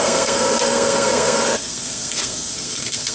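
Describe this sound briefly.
Compressed air hissing steadily from an air line fed into a spark-plug hole of a Chevy 7.4 L V8, which holds the valves shut while the seals are changed.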